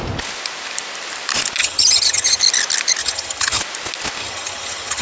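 Small clicks, taps and scrapes as a screw and a small wooden bar are handled against a cordless drill and set in place, with a brief sharper rasping clatter about one and a half seconds in.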